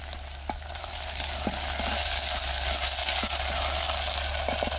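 Cut okra frying in oil in a pot, sizzling steadily and growing louder about two seconds in, with a few light taps of a wooden spatula as it is stirred.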